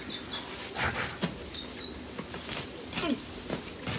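A small bird chirping in short runs of quick stepped notes, near the start and again about one and a half seconds in, over scattered knocks and scrapes of a spade digging into soil and roots.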